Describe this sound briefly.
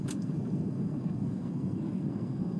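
Steady cabin rumble of an Airbus A330 on approach, engine and airflow noise heard from a window seat.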